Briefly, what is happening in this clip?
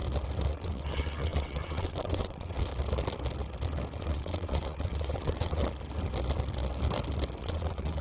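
Wind buffeting and rumbling on a camera microphone, with the rattle and crunch of tyres riding fast over a gravel forest track and trail. A thin high whine comes and goes several times.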